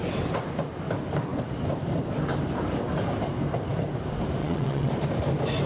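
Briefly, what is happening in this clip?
Inside a South Western Railway Class 455 electric multiple unit running over the tracks: a steady rumble of wheels on rail with clicks over joints and points.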